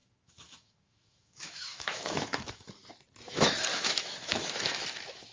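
Plastic wrapping and padded cricket gear rustling and crinkling as they are shifted about inside a kit bag, starting about one and a half seconds in.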